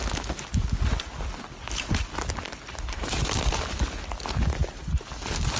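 Footsteps on dry ground and sagebrush brushing and crackling against legs and clothing as someone walks through the brush, with irregular rustles and crunches.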